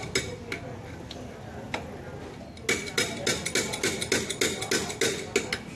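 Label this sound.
hand tool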